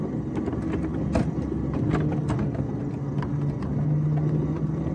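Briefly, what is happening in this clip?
Engine of a ride-on 7½-inch gauge locomotive running as it pulls a loaded flatcar along the track, its pitch rising and falling with speed, with a few sharp clicks along the way.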